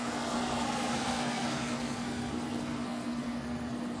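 A steady machine-like hum: one constant low drone under an even hiss, unchanging throughout.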